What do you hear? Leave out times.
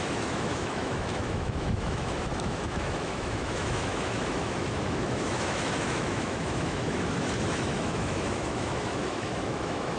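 Sea surf washing over intertidal rocks, with wind rumbling on the microphone.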